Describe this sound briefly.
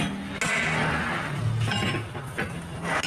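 Steel tire irons knocking and scraping against a truck tire and its steel rim while the bead is levered by hand: irregular sharp metal clinks and knocks.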